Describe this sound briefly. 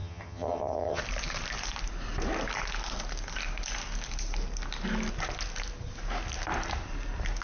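Hands rubbing marinade into a raw lamb leg: irregular wet squelches and slaps.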